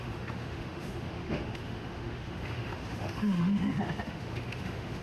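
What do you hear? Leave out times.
Water trickling and splashing as Labrador puppies are washed with wet washcloths in shallow tubs of water, with a few small knocks.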